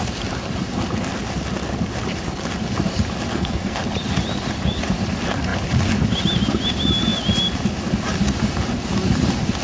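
A flock of Suffolk sheep grazing close by: a steady crunching and clicking of grass being torn off and chewed, with hooves shifting. A small bird gives a short high warble twice near the middle.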